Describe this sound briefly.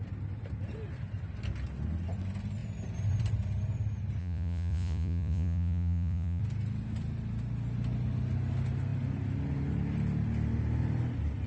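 Owner-type jeep's engine running under way on a road test, heard from the driver's seat.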